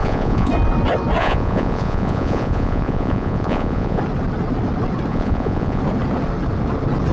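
Steady low rumble and wind rush of a motorcycle ride heard from a bike-mounted camera, with a few short gusts of wind noise about a second in.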